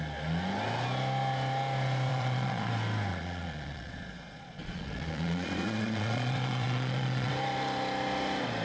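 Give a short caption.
Land Rover Defender's engine revving hard under load as it ploughs through deep mud.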